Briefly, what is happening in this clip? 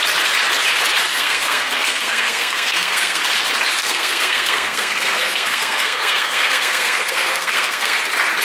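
Audience applauding steadily, a continuous dense patter of many hands clapping.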